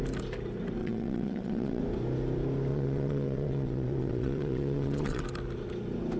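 Toyota Hilux engine running as the truck drives along a rough sand track, heard from inside the cab. The engine note changes pitch a couple of times, and a few short knocks and rattles come from the truck bouncing over the track.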